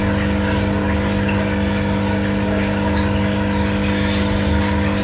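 Steady low hum with several held tones above it, unchanging throughout.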